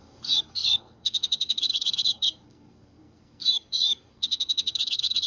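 Plush parrot toy's squeaker sound unit playing a recorded bird call when squeezed: two quick high chirps, then a fast high trill. The same call plays twice.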